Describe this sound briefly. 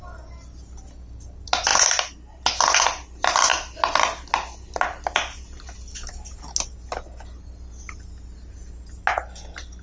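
Silicone pop-it fidget toy bubbles pressed by fingers: scattered soft pops and clicks.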